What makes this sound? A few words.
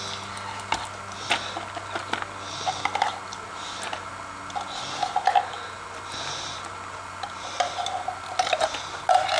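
spoon and bowl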